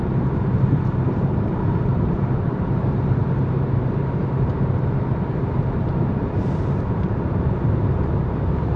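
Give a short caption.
Interior noise of a car being driven: a steady low rumble of engine and road noise heard from inside the cabin.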